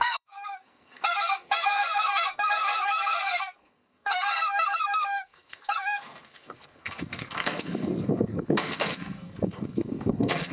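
Hand-blown goose call sounding in two long runs of rapid, rising-and-falling honks, calling to geese working toward the blind. In the last few seconds a stretch of rough noise follows.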